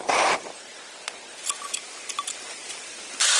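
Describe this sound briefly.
Hand work with a knife and a machete on wood and bamboo: scattered cuts, taps and knocks.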